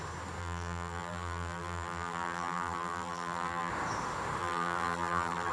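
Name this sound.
vehicle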